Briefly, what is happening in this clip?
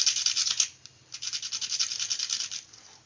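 A thin fish-dart rod rubbed rapidly back and forth on sandpaper to grind its tip to a point.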